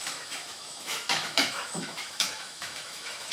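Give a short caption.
A Maltese and a golden retriever playing on a hardwood floor: irregular clicks, scrapes and knocks of their paws and claws as they scuffle.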